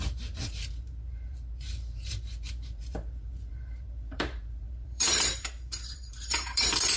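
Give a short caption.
Kitchen utensils and dishes being handled: light taps and clinks.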